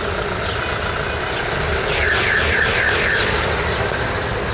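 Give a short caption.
Steady low outdoor rumble of distant traffic and wind.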